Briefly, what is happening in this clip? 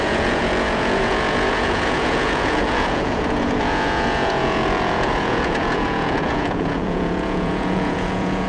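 Vintage late model dirt-track race car's engine running at racing speed, heard up close from on board. Its pitch winds up and falls back several times as the car accelerates down the straights and eases off into the turns.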